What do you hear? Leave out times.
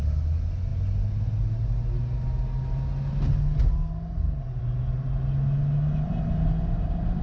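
BMW 135i's N55 turbocharged straight-six, heard from inside the cabin, accelerating hard through the gears.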